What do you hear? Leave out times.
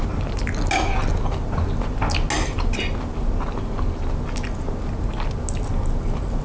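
Metal spoon and fork clinking and scraping against a ceramic plate while a person eats a squid salad, with chewing in between. There are scattered sharp clinks.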